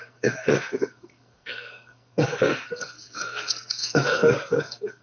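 A man laughing hard in several breathy fits with short gaps between them, the longest starting about two and a half seconds in.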